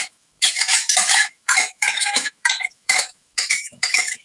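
A spoon stirring a pasta salad in a large steel pan, making short scraping, clinking strokes about two a second. Heard over a video call that cuts to silence between strokes.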